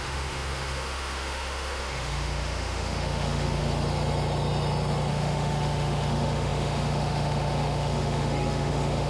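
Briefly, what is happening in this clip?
Portable bandsaw sawmill running while it saws boards off a yellow birch cant.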